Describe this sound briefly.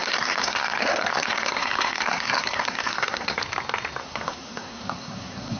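A small outdoor crowd applauding lightly.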